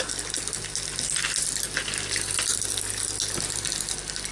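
Strawberry popping candy crackling in a child's open mouth: a dense run of tiny sharp pops.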